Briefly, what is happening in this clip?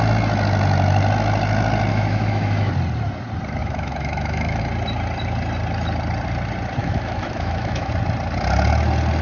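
A Shibaura SD3000 tractor, re-engined with a combine harvester's engine, runs steadily under load as it drags cage wheels and a rotary tiller through a flooded rice paddy.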